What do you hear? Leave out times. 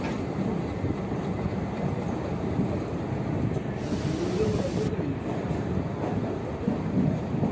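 Battery-powered toy diesel locomotive running along plastic track, a steady rattling whir of its motor and wheels, pulling a matchstick coach.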